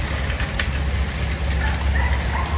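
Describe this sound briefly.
Rain falling steadily, with scattered drops ticking, over a steady low hum.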